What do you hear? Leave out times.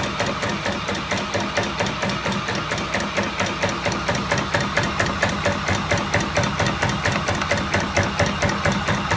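Home-built crankshaft-and-linkage 'magnet engine' (ornithopter engine) running fast.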